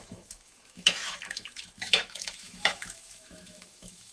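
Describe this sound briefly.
Metal spoon pushing potato chunks off a plastic chopping board into a slow cooker's pot and stirring them through a liquid stew, with irregular scrapes and clinks of the spoon against the pot.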